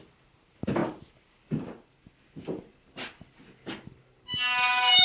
Soundscapes > Other
Footsteps and creaky hinge on Keno Hill
A few footsteps on a wood floor in an echo-y old shack, followed the opening of a door with a very creaky hinge. The structure is most likely the last remaining building from 1920s-era Sheep Camp minesite. Recorded with a Sony MiniDisc on Keno Hill, Yukon in 2008.
keno-city, yukon, sheep-camp, creaky-hinge, keno, footsteps, signpost, old-building, door-hinge, field-recording, keno-hill, wood-floor